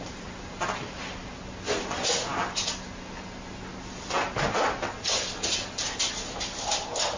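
Scattered taps and clicks that turn into a quick run of clicks about four and a half seconds in: a beagle's claws and an African grey parrot's feet on a tiled floor as the dog gets up and moves around the parrot.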